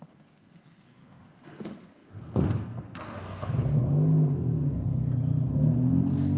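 A car engine starting with a sudden burst about two seconds in. Its note swells and wavers as it is revved, then settles into a steady, loud running note.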